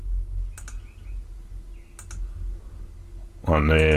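Computer mouse clicks: two sharp clicks about a second and a half apart, over a faint low background hum.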